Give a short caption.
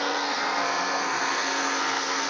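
Outboard motors of small racing boats running hard, a steady engine whine that shifts slightly in pitch as a boat sweeps past.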